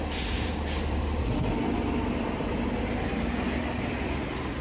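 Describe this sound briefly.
Diesel transit bus engine running with a steady low drone, with short sharp hisses of air brakes.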